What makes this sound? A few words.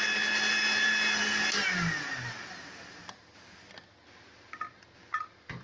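blender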